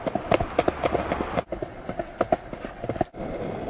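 Fast rolling noise with a quick, irregular run of clicks and clatter over pavement, made while a harnessed Siberian husky pulls its rider along at speed.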